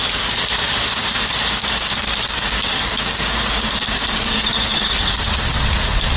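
Water spraying and dripping from a leaking fitting beneath a copper basin with two taps, a steady patter of small drips; the fixing underneath is thought to be broken. A low rumble swells near the end.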